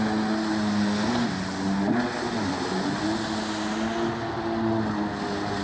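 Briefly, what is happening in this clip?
Jet ski engine running hard, its pitch rising and falling as the rider throttles through turns, over the hiss of spray and wash.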